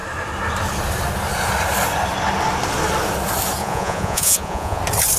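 A motor vehicle's engine running steadily: a low rumble with a broad hiss over it. A few brief, sharp hisses come near the end.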